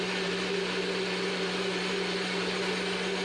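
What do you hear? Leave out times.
NutriBullet personal blender running steadily, blending fruit and water into a smoothie.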